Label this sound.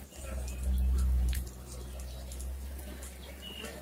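bird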